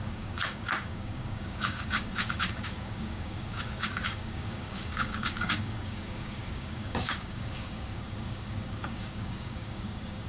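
Kitchen knife chopping onion on a wooden cutting board: sharp taps of the blade striking the board, in quick runs of a few strokes with short pauses between and a last lone stroke past the middle, over a steady low hum.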